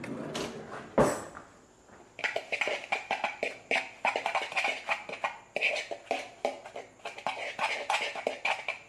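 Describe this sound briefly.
A fork stirring a dry spice rub of brown sugar and ground spices in a plastic mixing bowl, in a quick run of scratchy scraping strokes.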